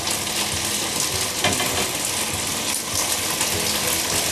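Glutinous rice sizzling in a frying pan as it is stirred with a wooden spatula: a steady hiss with occasional light scrapes and clicks.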